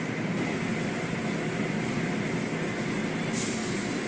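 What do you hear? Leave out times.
Automatic car wash machinery heard from inside a car: a steady rush of spraying water, running motors and cloth strips, with a few brief sharp knocks scattered through.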